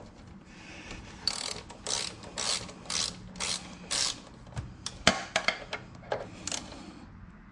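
Socket ratchet wrench clicking as it backs out a 12 mm bolt at the bottom of a motorcycle's front fork leg. It goes in a run of about six strokes, roughly two a second, then shorter clicks with one sharp knock a little past halfway.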